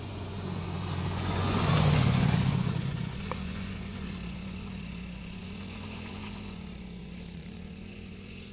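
Small 110cc ATV engine, a TaoTao Infantry single-cylinder four-stroke, running as the quad comes up the gravel trail and passes, loudest about two seconds in with tyre noise over the gravel, then running on at a steady throttle and slowly fading as it moves away.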